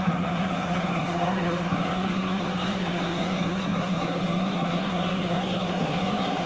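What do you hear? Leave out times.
Tractor engine running steadily under load, driving a tractor-mounted forage harvester that cuts rice straw and blows it out of its spout. A loud, even drone with higher tones that drift slightly in pitch.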